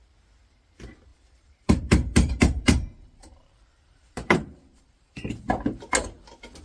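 Metal-on-metal hammer blows, about five in quick succession, on a fire extinguisher's brass valve clamped in a bench vise, trying to drive it out of the steel handle. These are followed by one more hard knock and a run of lighter metallic clinks and taps.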